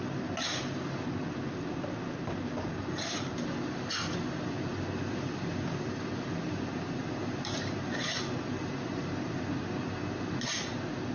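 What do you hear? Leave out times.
A metal spatula scraping and clinking against a wok and a pot as cooked rice is scooped from one into the other. Scattered sharp clinks over a steady low hum.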